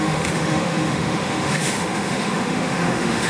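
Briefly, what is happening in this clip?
Asphalt paver's diesel engine running steadily as it lays asphalt, with a few brief scrapes of a shovel working the loose asphalt.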